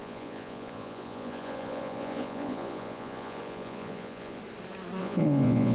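Honeybees on an open hive frame buzzing with a steady, even hum. A man's voice breaks in briefly near the end.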